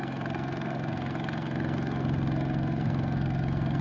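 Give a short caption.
Two-wheel walk-behind tractor's single-cylinder diesel engine running steadily under load as it pulls a trailer of rice sacks through mud.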